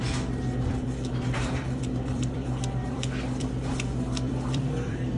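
Spatula stirring thick fruit-cake batter in a mixing bowl, with irregular light ticks as it knocks against the bowl, over a steady low hum.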